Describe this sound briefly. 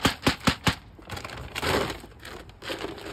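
Dry dog kibble pouring from its bag into a hard plastic Vittles Vault storage container: a continuous rattling pour that swells and eases, broken by several spells of quick clattering.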